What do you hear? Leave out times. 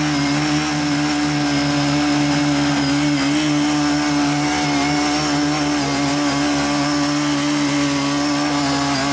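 Small engines of CY50 and CY80 foldable mini tillers running steadily under load as their rotary tines churn soil, the engine pitch wavering slightly as they work.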